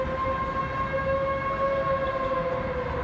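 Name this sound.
warning siren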